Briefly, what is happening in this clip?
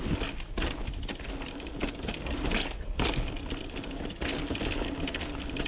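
Mountain bike riding down a dirt trail: a constant rumble of tyres and rattling bike, broken by many sharp knocks.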